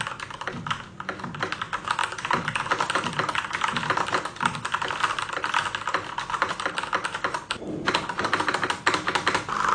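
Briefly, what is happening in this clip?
Typing on an Asus ROG Strix Flare mechanical keyboard with linear Cherry MX Red switches and a plastic body with no metal plate: fast, continuous keystroke clatter, broken by two short pauses.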